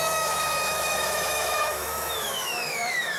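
Mafell electric saw running with a steady whine as it cuts wood-fibre insulation board. A little over two seconds in it is switched off, and the whine falls in pitch as the motor runs down, followed by a short knock near the end.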